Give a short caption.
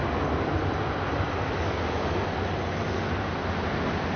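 McDonnell Douglas MD-11F trijet's turbofan engines whining steadily at taxi power, with several steady high tones over the jet noise.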